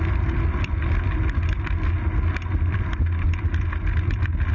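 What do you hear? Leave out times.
Steady, loud wind and road rumble picked up by a seat-post-mounted GoPro Hero 2 on a moving bicycle, dominated by a deep low rumble that never lets up.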